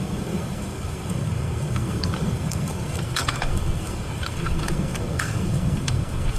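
Scattered small metallic clicks and clinks of stainless-steel rigging hardware (wire rope, eyebolt and turnbuckle) being handled and fitted together by hand, over a steady low rumble.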